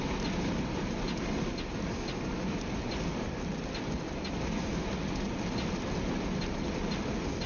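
Steady, loud rushing rumble of wind close to an EF3 tornado, heavy in the low end, with faint light ticks scattered through it.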